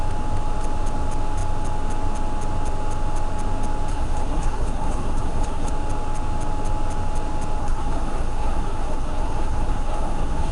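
Steady hiss with a constant hum-like tone, and a run of light, regular ticks, about four a second, that starts about half a second in and stops about seven and a half seconds in. A brief hiss comes near the end.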